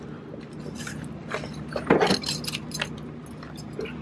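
Scattered clicks, knocks and rustling as things are handled and loaded into the back seat of an SUV. The sounds are loudest in a cluster about two seconds in.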